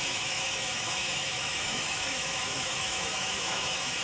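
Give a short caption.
Steam locomotive venting steam: a steady, loud hiss that holds unchanged throughout.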